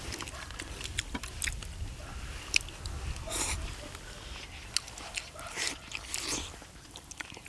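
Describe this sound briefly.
People eating spicy braised chicken with beef intestines: chewing, with scattered clicks of chopsticks and spoons against plates.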